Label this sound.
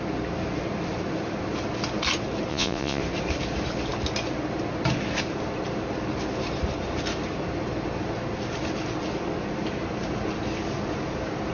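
appliance hum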